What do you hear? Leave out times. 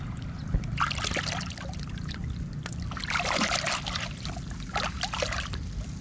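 Hands digging and scooping in shallow seawater at a mantis shrimp burrow: irregular bursts of splashing and sloshing water.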